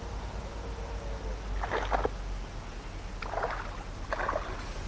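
Steady wind noise on the microphone, with three short splashes about one and a half, three and four seconds in: a hooked cará thrashing at the water's surface as the bamboo pole lifts it.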